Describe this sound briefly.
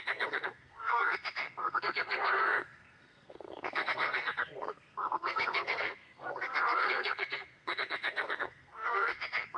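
Edible frog (green frog, Pelophylax esculentus) croaking.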